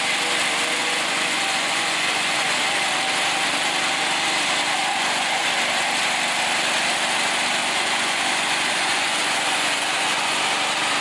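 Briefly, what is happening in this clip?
Toro riding lawn mower's engine running steadily while its rear tire spins in place on asphalt in a chained-down burnout, with a continuous hiss of tire scrub over the engine.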